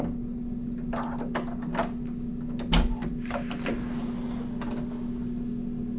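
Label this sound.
door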